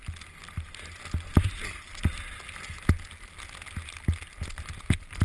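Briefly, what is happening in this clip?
Skis hissing through deep powder snow with a steady rush, heard on a camera carried by the skier, broken by irregular thumps and knocks as the skier turns.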